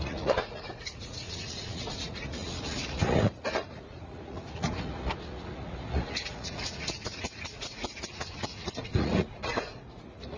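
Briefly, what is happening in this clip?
Aerosol spray paint cans hissing in short bursts, over a steady low background hum.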